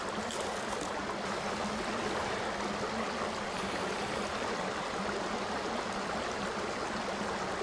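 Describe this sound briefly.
Steady rushing noise like flowing water, with light clicks of sticks being laid on a campfire grate.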